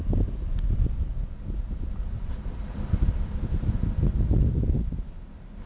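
Wind buffeting the camera microphone: an uneven low rumble with gusty spikes that eases off near the end.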